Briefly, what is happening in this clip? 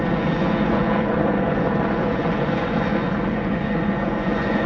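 Bell 412 twin-turbine helicopter flying past, its rotor and engines running steadily.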